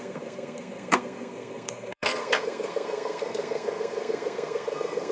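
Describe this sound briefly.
Hand tools on a bare Suzuki 800cc engine block.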